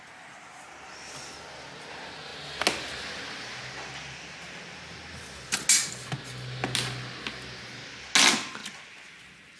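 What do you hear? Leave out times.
Plastic trim clips on an HP ENVY x360 15 laptop display clicking and snapping as they are pried loose, more than a dozen sharp clicks at irregular intervals, over the rustle of hands and tools on the panel.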